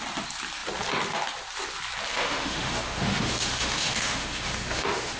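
Pages of a Bible being leafed through on a lectern: a run of quick papery rustles and flicks, busier in the second half, over a low steady hum.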